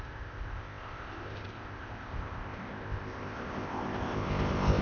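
SY-class 2-8-2 steam locomotive working a loaded train of coal wagons, its exhaust a dense, steady noise that grows steadily louder.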